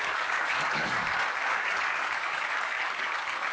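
Congregation applauding, a dense, steady clapping.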